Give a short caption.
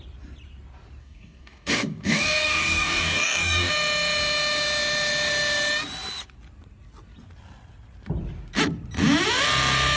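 Dongcheng cordless hammer drill boring into red brick.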